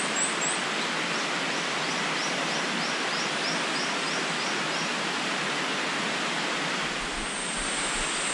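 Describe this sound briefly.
Steady outdoor background hiss.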